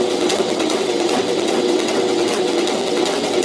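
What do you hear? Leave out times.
Brother LS14 electric sewing machine running a straight stitch, motor and needle going at a steady rhythm.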